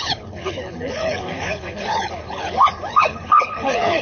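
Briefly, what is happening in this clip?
A dog yipping and whining over and over in short high calls.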